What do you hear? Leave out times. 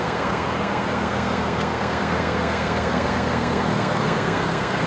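Engines of several vintage tractors, grey Ferguson TE20-type tractors among them, running as they drive past one after another, their engine notes rising and falling as each goes by.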